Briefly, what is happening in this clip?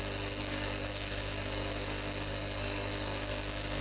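Steady electrical hum with hiss underneath, unchanging throughout; no other sound.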